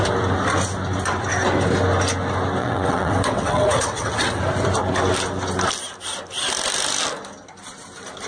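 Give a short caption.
Cordless drill with a socket driving 5/16 flange nuts onto the carriage bolts that fasten chain-link fence to a corner post.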